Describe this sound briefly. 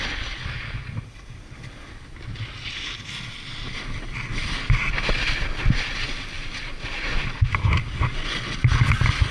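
Snowboard scraping and hissing over packed snow in a run of turns, the noise swelling and fading with each turn.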